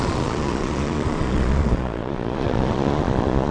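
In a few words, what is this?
ocean waves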